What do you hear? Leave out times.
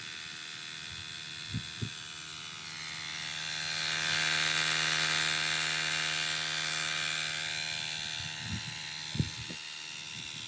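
Xiaomi Mi Portable Electric Air Compressor 1S running while it inflates a bicycle's rear tyre.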